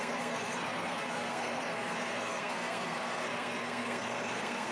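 Steady machinery hum: an even noise with a low drone that holds unchanged.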